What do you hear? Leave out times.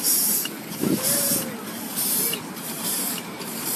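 Miniature live-steam locomotive in New York Central livery chuffing as it pulls a carriage of passengers.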